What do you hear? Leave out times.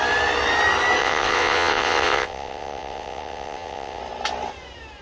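The coal forge's electric air blower runs up.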